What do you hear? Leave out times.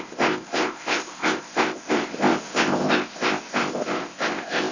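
Double-headed steam train working hard, led by Ivatt 2-6-2T tank engine 41241.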